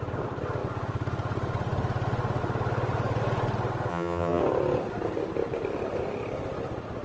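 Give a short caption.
Motorcycle engine of a motorized tricycle running as it rides along, heard close from the sidecar; the engine note drops back and picks up again a few times with the throttle.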